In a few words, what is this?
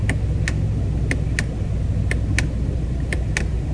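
car interior clicks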